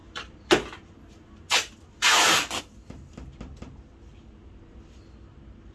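Black adhesive tape, 1.5 inches wide, being pulled off its roll in short rasping rips, with one longer, louder pull a little over two seconds in, as the back of a picture frame is taped.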